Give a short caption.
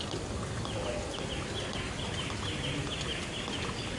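Forest ambience.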